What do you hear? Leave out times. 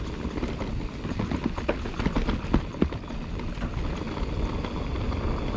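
Mountain bike riding down a dirt trail.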